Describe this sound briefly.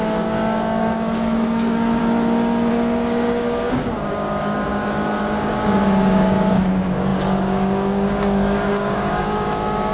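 Onboard sound of a VW Lupo race car's engine under hard acceleration. The note climbs through the gears, breaking off at three quick upshifts.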